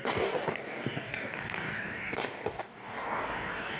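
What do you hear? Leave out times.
Aerial fireworks going off.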